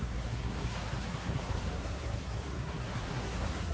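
Sea waves washing against the rocks at the mouth of a sea cave, a steady surging wash, with a low wind rumble on the microphone.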